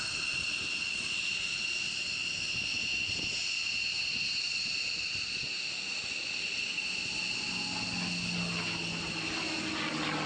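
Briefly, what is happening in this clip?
Packard-built Rolls-Royce Merlin V12 engine of a P-51 Mustang running in flight.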